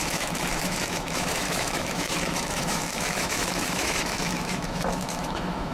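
Thin clear plastic bag crinkling and rustling as multimeter test leads are handled and pulled out of it, with a few sharper clicks; the crinkling thins out near the end.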